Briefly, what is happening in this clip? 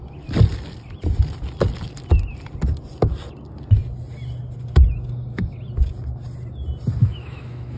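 Irregular knocks, bumps and rustles of someone moving about and handling things inside a car.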